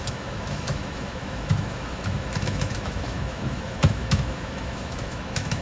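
Computer keyboard typing: irregular, scattered keystrokes.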